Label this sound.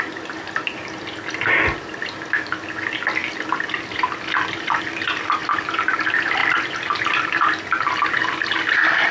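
water drip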